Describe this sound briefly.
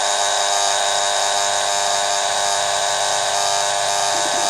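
A cricket trills steadily at a high pitch, with faint scattered ticks.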